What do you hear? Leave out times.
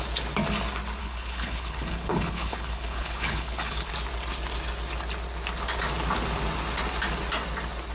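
Webfoot octopus, octopus and cabbage sizzling in a nonstick frying pan on a gas hob. A wooden spatula stirs them and knocks sharply against the pan now and then.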